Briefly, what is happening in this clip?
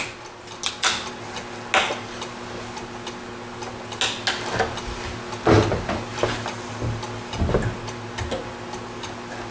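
Staples being pried and pulled out of a wooden pool table rail with a screwdriver and pliers: irregular sharp metallic clicks and snaps, a few of them much louder.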